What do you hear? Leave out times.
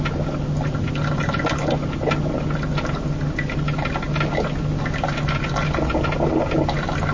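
Black & Decker single-serve coffee maker brewing, its water gurgling and sputtering in irregular bursts over a steady low hum.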